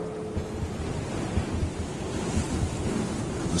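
Steady rushing noise of the open sea, with an irregular low rumble underneath.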